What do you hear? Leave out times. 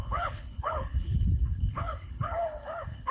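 A pack of beagles baying together while running a jumped rabbit, many voices overlapping.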